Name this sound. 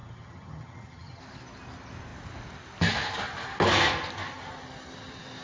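metal bang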